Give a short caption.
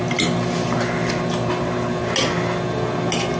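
Spoons and forks clicking against plates while eating: a few sharp clinks.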